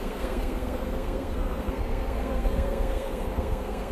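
Honeybees humming over an open hive, under a low steady rumble.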